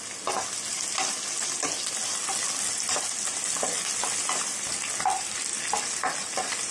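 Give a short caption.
Sliced onions frying in groundnut oil in a nonstick kadai, a steady sizzle, while a wooden spatula stirs them, with irregular knocks and scrapes of the spatula against the pan.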